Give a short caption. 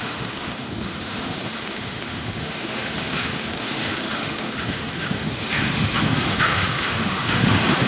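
Stick-welding (SMAW) arc crackling steadily as an electrode runs a horizontal (2G) weld along a steel tank seam, with a low rumble underneath.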